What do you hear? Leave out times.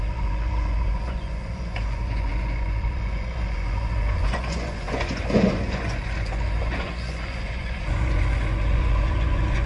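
JCB 3DX backhoe loader's diesel engine running steadily as it digs soil and tips it into a tractor trolley. A few brief rushes of falling soil and clatter rise over the engine.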